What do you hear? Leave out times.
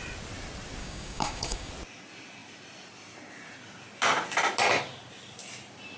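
Scissors snipping through wig hair during a haircut: irregular sharp snips and clicks, some single and some in quick clusters of several cuts.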